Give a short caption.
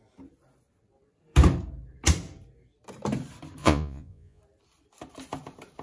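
Bedding pushed into a front-loading washing machine drum.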